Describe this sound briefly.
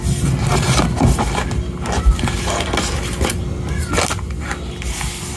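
Paper envelope and a clear plastic bag of stickers being handled: faint rustling and crinkling.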